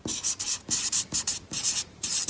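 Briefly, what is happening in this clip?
Black felt-tip marker squeaking and scratching on paper as words are hand-lettered in quick separate strokes.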